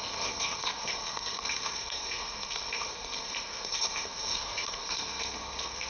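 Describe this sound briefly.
Atomic DGU 100 flip clock radio's mechanism ticking faintly and unevenly.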